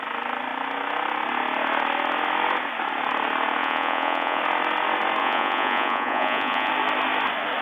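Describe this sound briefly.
Motorcycle fitted with a new aftermarket exhaust pulling away.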